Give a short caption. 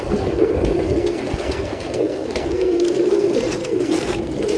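White pigeons in a wire cage cooing continuously in low, wavering, rolling calls, with faint clicks and rustles of tablets and a small plastic bag being handled.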